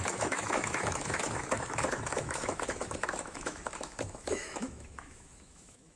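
A small group clapping by hand, the applause thinning out and dying away about four and a half seconds in.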